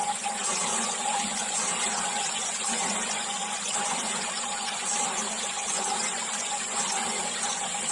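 A thin stream of water pours steadily from a small clear plastic tube into a shallow puddle on soil, with a continuous splashing trickle.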